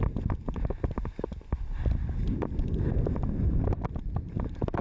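Wind buffeting the microphone during a fast run down slushy snow, with the scrape of edges cutting through the snow and many irregular sharp knocks and clatters.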